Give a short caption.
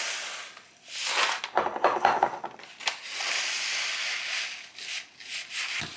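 Dried split peas pouring from a plastic bag into a glass jar in a steady rush, among bursts of plastic-bag crinkling and the clatter of jars and containers being handled on a countertop.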